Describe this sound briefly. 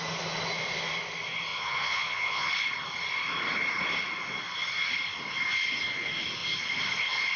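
F-16 Block 52+ fighter's Pratt & Whitney F100 turbofan at taxi power. It gives a high, steady jet whine whose pitch sinks slightly, over a broad rush.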